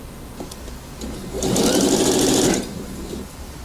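Electric domestic sewing machine stitching a seam in one short run of about a second and a half, starting a little after a second in and stopping just before three seconds.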